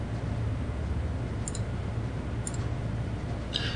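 A few faint computer mouse clicks over quiet room tone with a steady low hum.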